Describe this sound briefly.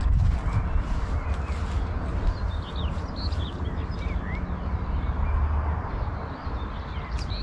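Birds chirping and singing over a low rumble of wind on the microphone.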